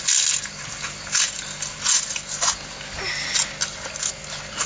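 A person chewing and biting crisp food close by: a run of irregular, sharp crunches, loudest in the first half-second and again about one and a half and two seconds in.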